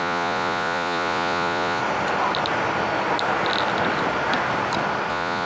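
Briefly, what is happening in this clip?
Steady city traffic noise.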